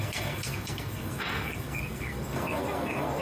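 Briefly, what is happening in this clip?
Outdoor summer ambience of insects chirping in a steady high chorus, with a few short bird chirps.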